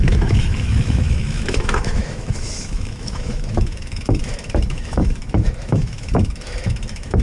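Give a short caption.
Wind rushing over the microphone of a handlebar-mounted camera while a mountain bike is ridden over grass and paving.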